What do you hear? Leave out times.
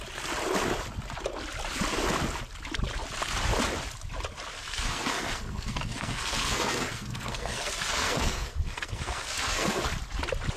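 Muddy canal water being bailed by hand with a metal bucket.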